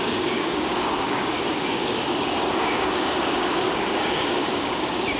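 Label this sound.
electric locomotive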